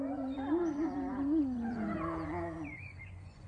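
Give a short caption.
Pack of grey wolves howling in chorus, several long overlapping howls gliding up and down in pitch.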